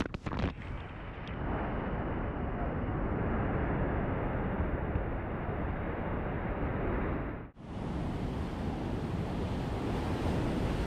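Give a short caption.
Heavy king-tide surf crashing and churning against a rock seawall, with wind rumbling on the microphone.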